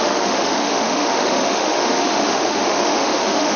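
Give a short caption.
Loud, steady machinery noise of a ship's engine room: the steam turbo-electric plant of the liner Canberra running, an even rushing din with no distinct beat or tone.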